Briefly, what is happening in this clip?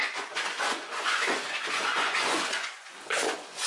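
Cardboard and packing material rustling and scraping as hands rummage inside a cardboard box.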